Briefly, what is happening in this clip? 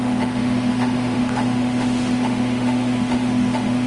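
Macintosh TV's 3.5-inch floppy drive formatting a disk: the head steps track by track in a long run of soft, evenly spaced ticks, over a steady low hum.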